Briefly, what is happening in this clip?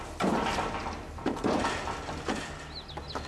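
Aluminium side gates on a livestock trailer's loading ramp being swung out and set in place, with a series of irregular metallic clanks and knocks.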